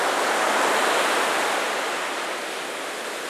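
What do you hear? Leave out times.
Ocean surf breaking on a sandy beach.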